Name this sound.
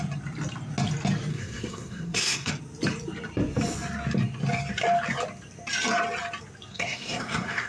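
ladle stirring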